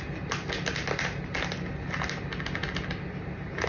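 A paper packet of ground cinnamon being tapped and shaken over a bowl: faint, irregular light taps, a dozen or so in the first couple of seconds and a few more near the end.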